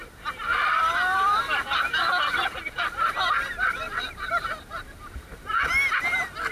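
A group of banana boat riders shrieking and laughing, many high overlapping cries as the boat swings and riders tumble into the sea, with the loudest shriek a little over five seconds in.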